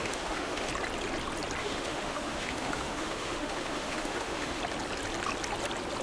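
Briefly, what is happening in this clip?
Steady rushing of a river flowing over stones, even throughout.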